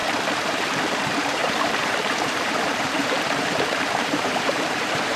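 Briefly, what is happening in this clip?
Shallow stream spilling over a small rocky step: a steady, even rush of running water.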